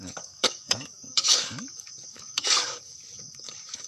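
Metal tongs scraping and clanking against a wok while chicken is stir-fried, with a few sharp scrapes, the loudest just under one and a half seconds in and again about two and a half seconds in. A steady high chirring of crickets runs underneath.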